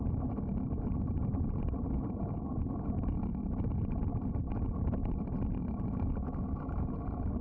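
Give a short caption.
Steady loud rumble of riding a bicycle: wind on the microphone mixed with tyres rolling over a dirt and gravel lot, with a few faint short squeaks.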